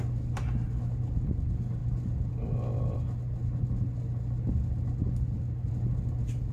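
Steady low hum in the background, with a few sharp clicks of hands working hoses and parts at a snowmobile oil tank, the clearest two about half a second apart near the start.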